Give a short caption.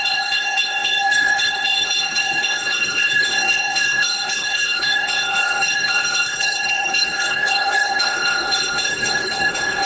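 A 1949 General Electric diesel locomotive on two-foot narrow-gauge track runs past pulling passenger coaches, with a steady engine drone and whine throughout.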